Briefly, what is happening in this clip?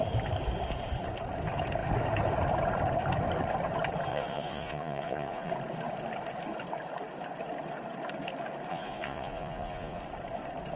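Underwater sound picked up by a diver's camera: a steady watery hiss and hum with scattered faint clicks.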